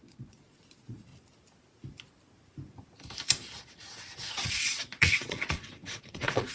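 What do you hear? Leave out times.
Paper and sticker sheets being handled: a few soft taps and clicks.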